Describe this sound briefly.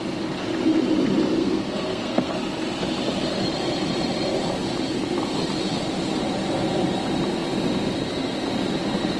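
Steady rush of air over the canopy of an ASW 27 glider flying fast, heard from inside the cockpit.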